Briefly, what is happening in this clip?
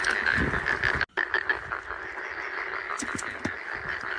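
Dense chorus of frogs croaking continuously, a steady pulsing din.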